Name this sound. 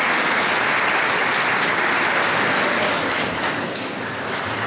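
applause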